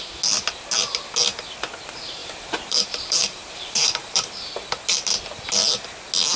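Windage turret of a Meopta Optika 6 1-6x first-focal-plane riflescope being turned click by click: solid, distinct clicks at about two a second, with a pause of about a second near the middle.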